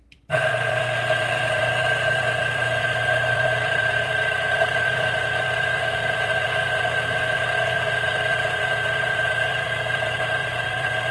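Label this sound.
coffee grinder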